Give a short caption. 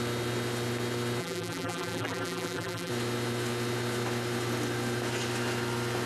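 Steady low electrical mains hum.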